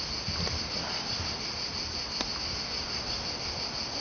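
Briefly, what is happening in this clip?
A steady, high-pitched buzz of insects singing in the grass.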